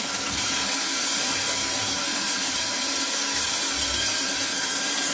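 Audi engine idling steadily with no RPM fluctuation, its crankcase ventilation (PCV) fault that caused the rough, hunting idle now repaired.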